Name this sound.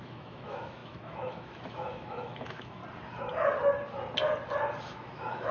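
dog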